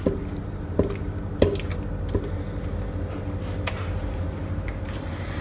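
Silicone spatula scraping a glass mixing bowl, with a handful of short, faint taps and soft squelches as the last of a wet feta-and-egg filling is scraped out.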